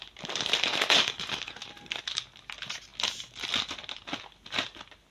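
Crinkly plastic chip packets rustling and crackling in irregular bursts as they are handled and pulled open.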